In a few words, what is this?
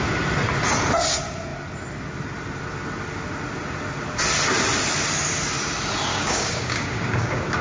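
blow moulding machine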